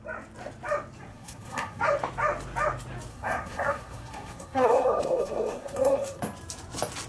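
A dog barking repeatedly in short barks, with a longer, rougher bark about four and a half seconds in.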